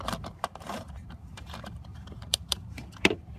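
A scatter of sharp clicks and light taps from handling, over a steady low rumble.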